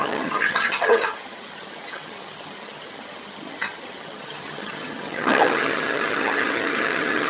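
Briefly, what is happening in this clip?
Bosch dishwasher drain pump starting with a short gurgling burst of water, stopping.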